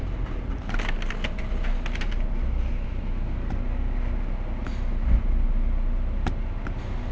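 Mercedes-Benz Citaro C2 city bus's diesel engine idling steadily at a stop, a low rumble. A quick series of light clicks comes about half a second in, and a few single clicks follow later.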